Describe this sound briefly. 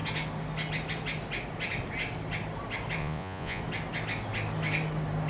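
Young red-vented bulbul calling.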